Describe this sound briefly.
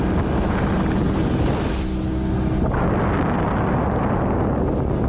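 Mercury outboard motor running steadily at speed, pushing the boat across the water, under heavy wind buffeting on the microphone and the rush of the wake.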